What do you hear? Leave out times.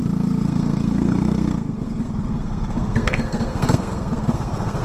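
Single-cylinder LO206 four-stroke kart engine heard from the kart, running hard and steadily with brief dips in pitch.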